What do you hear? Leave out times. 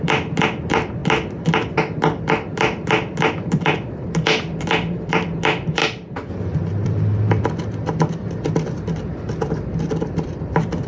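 Chef's knife chopping shallots and garlic on a thick round end-grain wooden chopping board: sharp knocks of the blade striking the wood.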